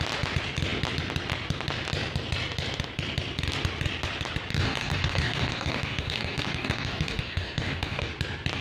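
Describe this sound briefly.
A 228-shot zipper firework cake firing in a rapid, unbroken string of shots.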